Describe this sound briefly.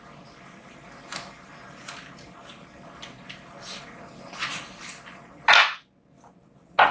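Tarot cards being handled and laid out on a tabletop.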